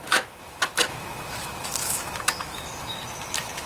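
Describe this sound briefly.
Red plastic engine cover being fitted back over a Briggs & Stratton lawnmower engine: scattered clicks, knocks and rattles of plastic and metal parts being handled and set in place.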